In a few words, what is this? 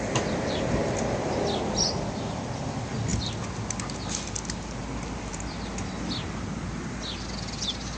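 pigeon wings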